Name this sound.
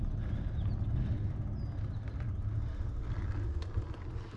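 wind noise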